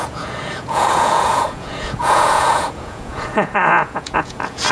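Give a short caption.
Person blowing hard through a handheld bubble wand.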